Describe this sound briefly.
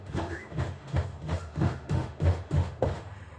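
Coconut being grated by hand on a kabayo, a bench-style grater with a serrated metal blade.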